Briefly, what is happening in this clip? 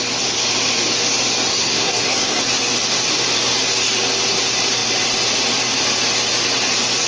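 Vacuum cleaner running steadily, its hose nozzle sucking at a long-haired cat's fur: an even airy rush with a faint constant hum underneath.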